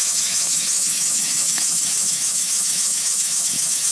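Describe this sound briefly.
Homemade model steam engine with a single power piston and flywheel, running steadily on steam from a propane-tank boiler. A loud, steady hiss of steam carries a fast, even beat of the strokes.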